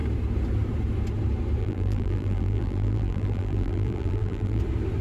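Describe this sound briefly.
Combine harvester running steadily while cutting grain, heard from inside the cab as a constant low drone.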